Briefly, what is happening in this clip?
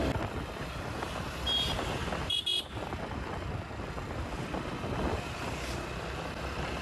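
Road traffic noise with vehicle horns honking.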